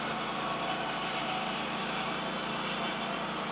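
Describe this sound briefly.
Wood-Mizer LT15 WIDE portable bandsaw mill sawing cookie slabs from a small red cedar log.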